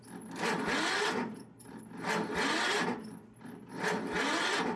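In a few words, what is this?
tractor engine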